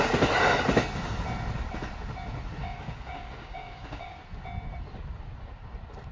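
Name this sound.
train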